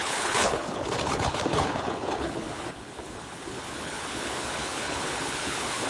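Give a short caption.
Steady heavy rain.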